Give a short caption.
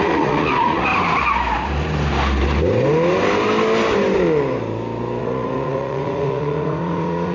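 Rally cars driven flat out one after another: a Hyundai i20 rally car, an old Volvo 240 and a Škoda Fabia rally car, engines revving hard and rising and falling through gear changes.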